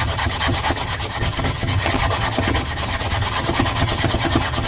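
Cloth rubbing heavy-cut rubbing compound by hand into the oxidized plastic top cover of a Husqvarna 2100 chainsaw, in quick, even back-and-forth strokes. The rubbing ends with a single thump near the end.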